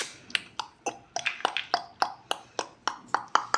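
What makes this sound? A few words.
parrot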